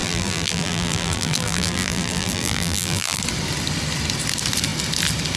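Plastic candy wrapper crinkling and crackling in the fingers as a wrapped sweet is opened: scattered sharp crackles, one louder about three seconds in and a quick run of them near the end.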